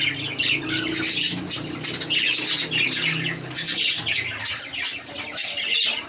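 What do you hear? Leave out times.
A flock of budgerigars chattering continuously, a dense stream of short, rapid chirps and squawks.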